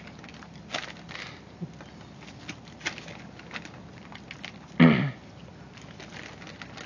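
White ibises pecking stale popcorn off bare dirt: a scatter of quick clicks and crackles from their bills, like ducks feeding. About four and a half seconds in, one louder short, low sound that drops in pitch.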